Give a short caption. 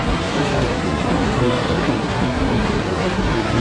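Whitewater rapids rushing steadily, heard close up from a kayak running the rapid.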